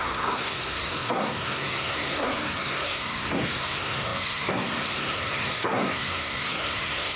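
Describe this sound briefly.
Hammer striking a chisel into a wooden plank.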